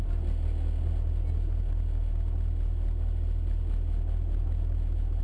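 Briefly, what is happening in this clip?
Peugeot 106 rally car's four-cylinder engine idling steadily with a low drone, heard from inside the stripped cabin while the car stands still.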